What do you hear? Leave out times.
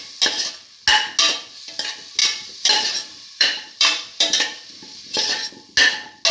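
Potato cubes and spices frying in a steel pot with a steady sizzle.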